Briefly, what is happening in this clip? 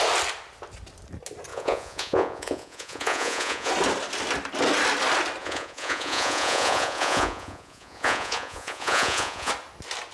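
Thin aluminum sheet flexing and scraping on a concrete floor in repeated long, noisy passes as it is bent along a knife-scored line to break off a strip.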